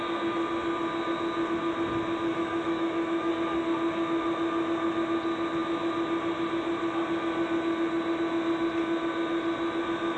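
KC-135 jet engines running, heard from inside the cabin: a steady drone with a strong low hum and several higher steady whining tones, pulsing rapidly about five times a second.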